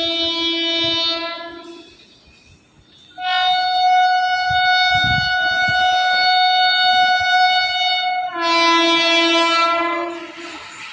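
Electric locomotive's horn sounding on approach in long blasts. A low tone ends about one and a half seconds in, and after a short pause a higher tone holds for about five seconds. The low tone then returns for about a second and a half.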